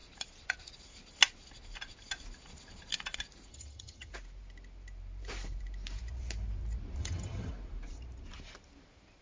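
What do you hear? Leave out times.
Brass carriage clock case parts and glass panel handled by hand, giving scattered small metallic clicks and taps, in clusters.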